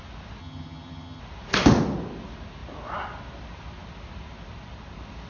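A golf iron swung and striking a ball off a hitting mat about one and a half seconds in: a quick swish ending in a sharp crack. A softer second sound follows about a second later as the ball reaches the netting.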